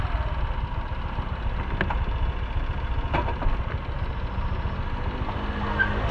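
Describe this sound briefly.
Street noise heard on foot.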